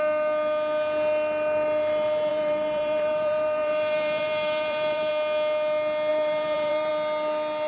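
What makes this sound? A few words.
ship horn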